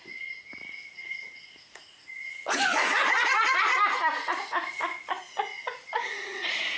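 A young child crying: a loud wavering wail breaks out about two and a half seconds in, then goes on in short sobbing catches.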